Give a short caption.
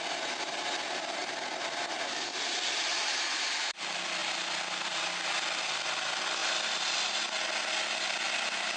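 Small pulling tractors' engines running loud and steady.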